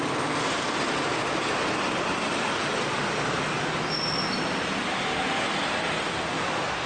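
Steady vehicle engine and road noise, heard while riding along a road.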